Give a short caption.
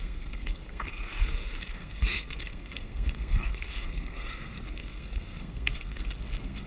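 Steady low wind rumble on an action-camera microphone over the rolling noise of a dog-pulled rig's tyres on cracked asphalt, with a few light clicks and rattles scattered through.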